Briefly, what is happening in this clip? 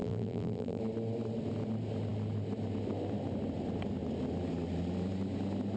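Sport bike engine running steadily under the rider, heard from the rider's own helmet, its note drifting a little up and down as the throttle changes.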